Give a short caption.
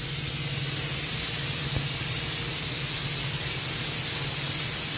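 FogClean Pro fogger's wand spraying disinfectant as a fine mist: a steady high hiss, with a faint low hum underneath.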